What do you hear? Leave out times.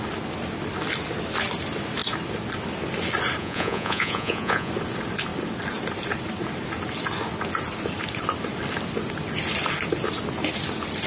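Close-miked chewing and mouth sounds of a person eating rice and vegetable curries by hand: faint, scattered smacks and clicks with the odd light crunch.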